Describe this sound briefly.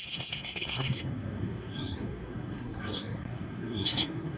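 Olive-backed sunbird singing.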